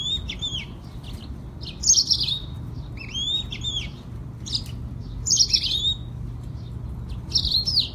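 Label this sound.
songbird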